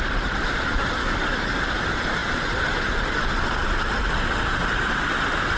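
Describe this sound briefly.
Steady rush of river rapids, an even, unbroken noise of fast water over rocks.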